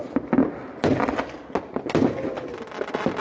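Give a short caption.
Aerial fireworks going off in rapid volleys.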